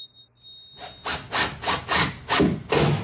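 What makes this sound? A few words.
scraping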